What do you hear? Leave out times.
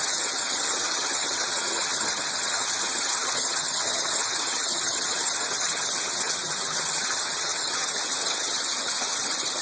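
Hailstorm: a steady, dense hiss of hail falling without let-up.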